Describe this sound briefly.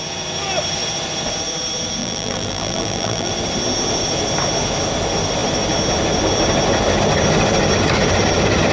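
Diesel-electric locomotive's Sulzer 12LDA28 engine running.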